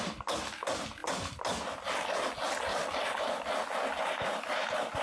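Rocks clattering and grinding in a plastic bucket as a chainsaw bar and chain are churned up and down through them, in a quick, steady rhythm of strokes.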